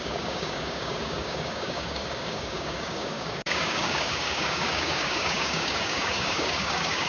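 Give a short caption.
Small woodland stream rushing over rocks, a little waterfall pouring steadily into a pool.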